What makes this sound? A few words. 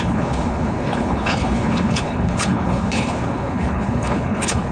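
putty knife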